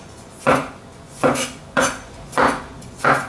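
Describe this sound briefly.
Kitchen work.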